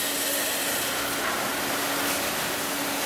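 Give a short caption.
Genox tyre shredding line running loudly, with whole tyres being fed up an inclined conveyor into the shredder.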